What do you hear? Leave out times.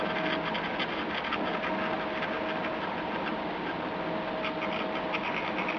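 Small electric motor of a rotating display turntable running steadily.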